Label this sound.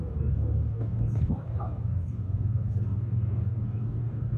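tennis ball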